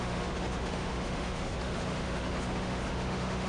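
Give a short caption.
Harley-Davidson Sportster 1200's air-cooled V-twin engine running steadily at cruising speed, with a constant rush of wind and road noise.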